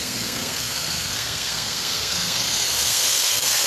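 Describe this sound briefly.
Model train running on layout track: a steady hissing rumble of wheels and motor that swells and fades several times as the train comes nearer and moves away.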